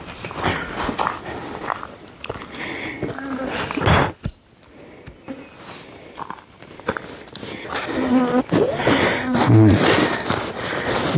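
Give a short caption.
Rustling and clicking of tree straps and whoopie slings being handled and fastened around a tree trunk.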